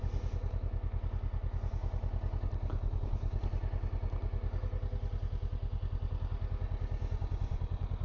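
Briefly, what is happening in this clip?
Honda CB500X's parallel-twin engine running steadily at low speed, picked up close to the front wheel.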